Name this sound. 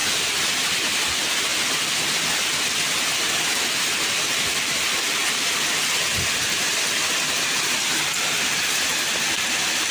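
rain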